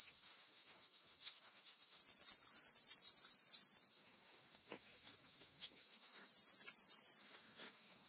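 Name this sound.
insects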